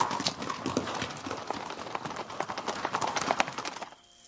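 Horses' hooves clattering rapidly, as of horses ridden at speed, cutting off about four seconds in.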